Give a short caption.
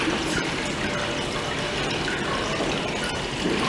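Water from a stone basin fountain trickling steadily down over the stone onto pebbles.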